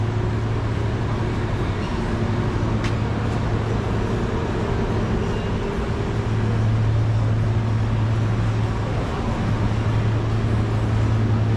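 A steady low mechanical hum, like an idling engine or motor, running over street noise. It starts abruptly and holds an even pitch.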